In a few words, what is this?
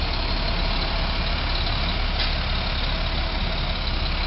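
truck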